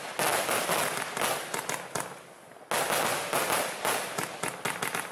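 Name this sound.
firework cake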